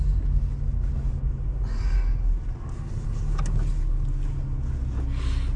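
Car cabin noise while driving with the window open: a steady low engine and road rumble, with two brief hissing swells of outside noise, about two seconds in and near the end.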